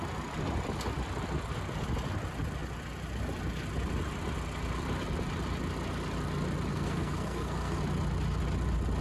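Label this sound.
vehicle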